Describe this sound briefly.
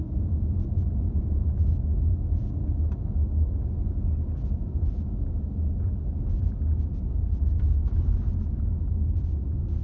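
Steady low rumble of a coach's engine and tyres at motorway speed, heard from inside the passenger cabin, with a faint drone that drifts slowly in pitch.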